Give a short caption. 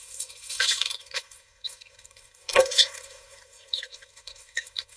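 Dishes being washed at a kitchen sink: short spells of running tap water and plates and glasses clinking.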